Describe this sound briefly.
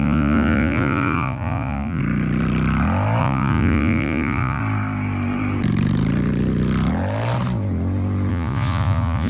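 Hero Pleasure scooter's single-cylinder engine running while riding, heard loud and close.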